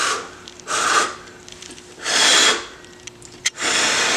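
A person blowing on a forkful of hot food to cool it: four short puffs of breath, each about half a second, with a single sharp click between the third and fourth.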